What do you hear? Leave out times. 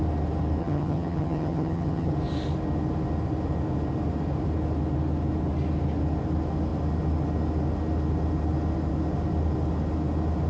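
Steady cabin noise of a jet airliner in its climb after takeoff: a loud, even drone of engines and airflow with a few constant hum tones.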